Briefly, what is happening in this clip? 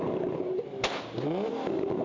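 A car engine revving hard over and over.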